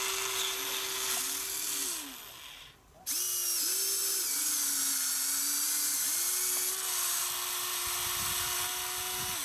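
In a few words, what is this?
RC excavator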